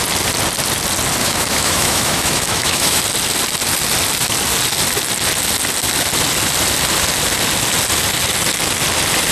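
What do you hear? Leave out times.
Sausages sizzling in a frying pan on campfire coals.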